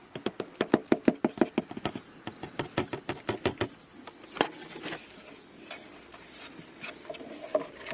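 A wooden stick stirring water in a plastic watering can, knocking rapidly against the inside for a few seconds, then one last knock. The stick is mixing nematodes into water.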